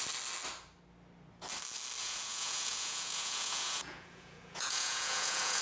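Electric arc welding a steel bolt down onto a steel beam, the arc running in three stretches with short breaks about half a second in and about three and a half seconds in.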